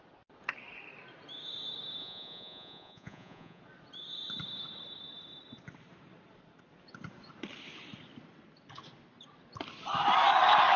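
A whistle blown twice in long, steady blasts, then a few sharp ball hits of a volleyball rally. About nine and a half seconds in, loud cheering and shouting breaks out as the point ends.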